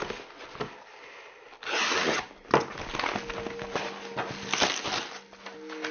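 Cardboard parcel packaging being torn open and handled: a ripping noise about two seconds in, then rustling and small knocks.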